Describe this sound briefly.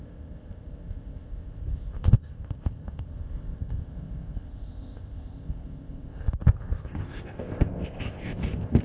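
Car driving, heard from inside the cabin: a steady low road rumble.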